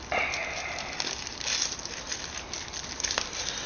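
Thin disposable plastic gloves crinkling and rustling as they are pulled snug onto the hands, with scattered small crackles.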